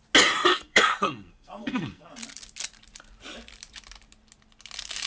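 A man coughing twice in quick succession about half a second in, followed by a weaker throat sound. Near the end comes the crinkling of a foil trading-card pack being handled.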